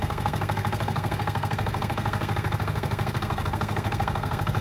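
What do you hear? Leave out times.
Small engine of a motorized outrigger banca running steadily at trolling speed, an even, unchanging drone.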